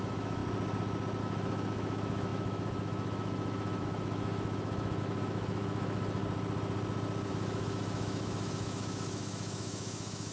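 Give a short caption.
Ingersoll Rand H15T4 high-pressure breathing-air compressor running steadily at speed, a steady low hum with a high whine, compressing air to fill a scuba bottle.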